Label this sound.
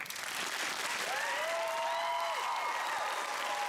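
audience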